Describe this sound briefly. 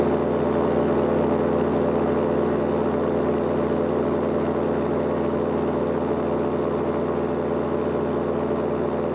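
Paramotor engine and propeller running steadily in flight, a constant drone with an even pitch.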